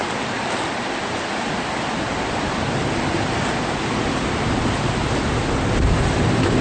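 Steady rush of a small rocky forest stream. Low buffeting from wind on the microphone comes in over the last couple of seconds.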